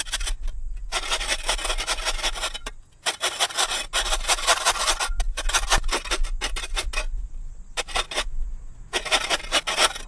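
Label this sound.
scraping tool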